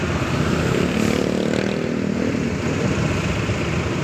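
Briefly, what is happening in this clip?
Motorcycle and street-traffic engine noise in slow, congested traffic.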